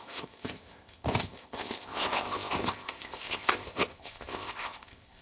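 Plastic wrapping and a cardboard box crinkling and rustling in irregular bursts as a wrapped crankshaft damper is handled and lifted out. The rustling dies down about four and a half seconds in.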